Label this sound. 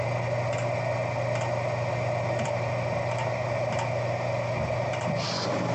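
computer mouse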